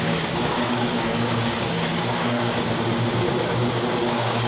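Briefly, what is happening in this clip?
A small engine of lawn-care equipment running steadily at a constant speed.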